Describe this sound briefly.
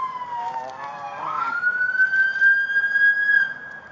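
Police car siren wailing.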